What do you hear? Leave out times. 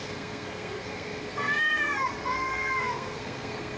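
Street cats meowing.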